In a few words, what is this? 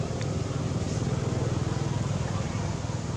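engine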